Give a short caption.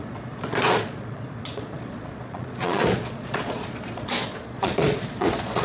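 Cardboard box being handled and opened: separate rustling and scraping noises.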